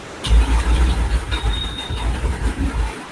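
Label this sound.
rumble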